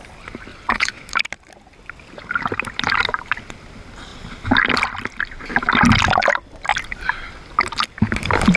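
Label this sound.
water bubbles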